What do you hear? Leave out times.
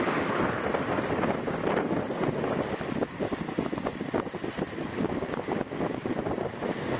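A motor vehicle's engine on the road.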